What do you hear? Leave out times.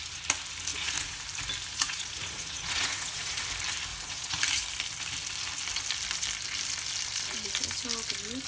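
Chicken thighs sizzling as they pan-fry in a stainless steel skillet: a steady hiss with scattered sharp pops and clicks.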